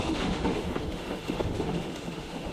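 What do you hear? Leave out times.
Mountain bike descending a dirt trail: wind buffeting the GoPro's microphone over tyre noise, with the bike rattling and knocking over bumps throughout.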